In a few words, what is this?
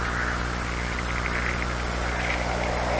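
insects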